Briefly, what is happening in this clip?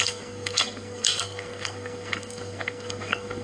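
Close-up eating sounds of salmon nigiri: chewing, wet mouth smacks and sharp clicks from chopsticks and mouth.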